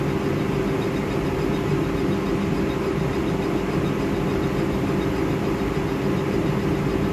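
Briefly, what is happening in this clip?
Laser engraving machine running: a steady mechanical whir with a constant low hum and no pauses.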